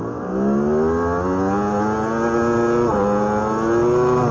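Yamaha R1 racing superbike's inline-four engine accelerating hard out of a corner, the pitch climbing steadily, then dropping sharply at an upshift about three seconds in, climbing again and dropping at a second upshift near the end.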